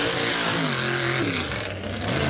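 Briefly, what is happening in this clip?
Modified mud-racing pickup's engine at full throttle down the dirt track. Its pitch holds high with a brief dip.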